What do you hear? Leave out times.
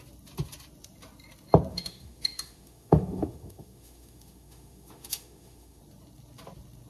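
A metal spoon scraping tomato sauce across a flour tortilla in quick strokes.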